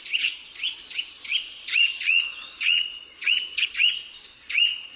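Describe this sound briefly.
Eurasian nuthatch calling.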